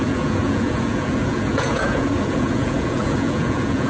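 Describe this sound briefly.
Steady low rushing noise of a lit gas burner under a frying pan as stir-fried noodles and greens are tossed with a wooden spoon.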